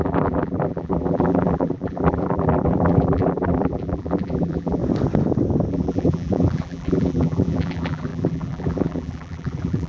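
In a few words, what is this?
wind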